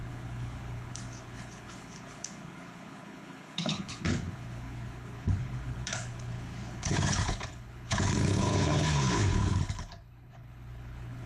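Wright B-520 reciprocating saw's 115 cc two-stroke engine being pull-started: several rasping pulls on the recoil starter, then it fires and runs for about two seconds, falling in pitch as it dies.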